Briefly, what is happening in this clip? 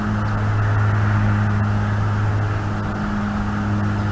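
Steady low mechanical hum, like a distant engine, over a faint hiss of background noise.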